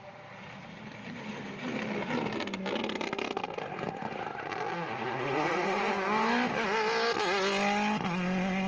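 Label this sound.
rally car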